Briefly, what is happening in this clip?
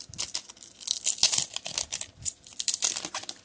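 Foil wrapper of a Pokémon trading card booster pack crinkling and tearing as it is ripped open by hand.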